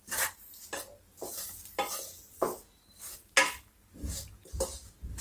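Slotted metal spatula stirring and scraping dry rice flour around a kadai, in a series of short, irregular strokes.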